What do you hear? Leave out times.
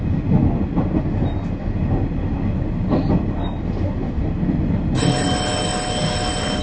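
KiHa 110 series diesel railcar running along curving track, the wheels and engine rumbling steadily.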